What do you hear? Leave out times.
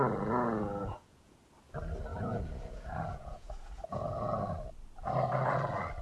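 Dog growling.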